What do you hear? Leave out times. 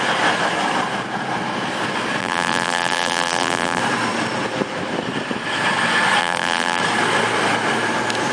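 A CrossCountry Voyager diesel multiple unit running along the platform.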